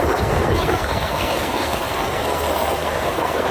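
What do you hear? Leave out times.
Outdoor street noise: a low rumble of traffic mixed with wind on the microphone.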